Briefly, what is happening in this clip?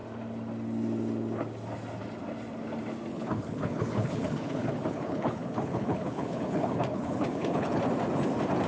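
Narrow-gauge passenger coaches rolling across a trestle bridge, their wheels clattering over the rail joints.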